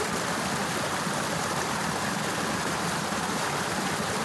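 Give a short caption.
Partly frozen river running steadily: an even, unbroken rush of flowing water.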